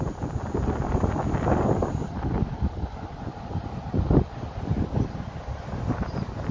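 Outdoor wind buffeting the microphone as a low, uneven rumble, with a few soft footsteps on pavers.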